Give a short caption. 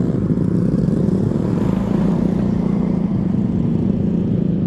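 Heavy vehicle engine running steadily.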